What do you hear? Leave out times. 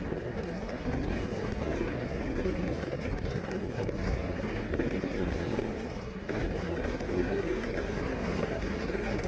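Off-road go-kart's small engine running loud and close as the kart drives over rough dirt.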